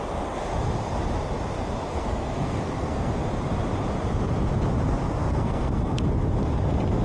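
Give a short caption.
Surf breaking and washing below the pier, with wind buffeting the microphone.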